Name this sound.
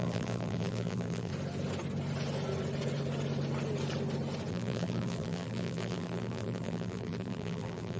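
boat engine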